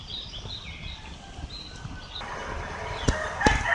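Small birds chirping repeatedly. Past the midpoint a louder noisy stretch comes in, with two sharp knocks in the last second.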